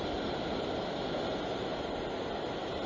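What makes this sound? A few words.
ocean waves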